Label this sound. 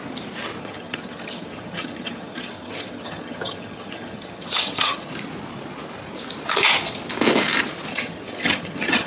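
chewing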